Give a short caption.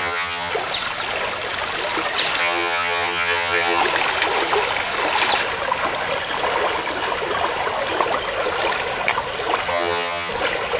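River water flowing and rippling past rocks in a steady rush.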